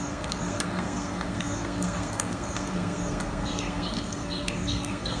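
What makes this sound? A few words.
bird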